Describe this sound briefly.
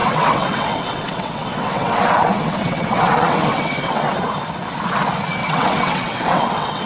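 Tandem-rotor helicopter running close by: a steady high turbine whine over the rhythmic beat of its rotors.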